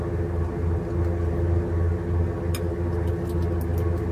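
A steady machine-like hum fills the room, with a few faint, short clicks of eating, chewing and handling food, in the second half.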